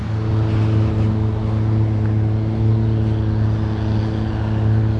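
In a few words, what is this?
boat engine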